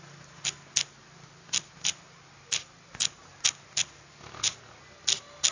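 About a dozen faint, sharp clicks of keys being tapped one by one on a smartphone's on-screen keyboard while a name is typed, irregularly spaced at two or three a second.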